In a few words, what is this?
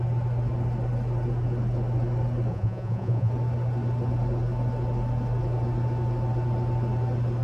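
heat pump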